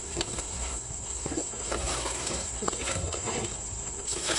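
Small knocks and rustles as a white plastic water jug is handled, then about four seconds in a loud hiss as water is poured onto a campfire. A steady high insect drone runs underneath.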